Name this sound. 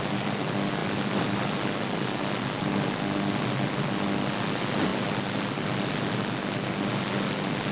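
computer fan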